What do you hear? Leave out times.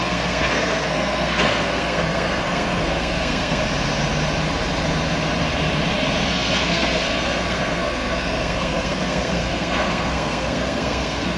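Airbus A320's twin jet engines running steadily, a continuous whine and rush that slowly gets quieter.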